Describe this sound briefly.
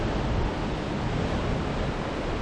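Wind buffeting the microphone: a steady, rumbling rush of noise that swells and eases.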